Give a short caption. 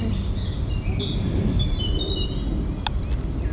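Songbirds chirping and whistling in short phrases over a steady low rumble, with a few sharp clicks.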